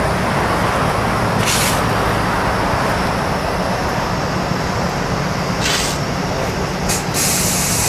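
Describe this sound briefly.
Diesel engines of an asphalt paver and asphalt trucks running steadily.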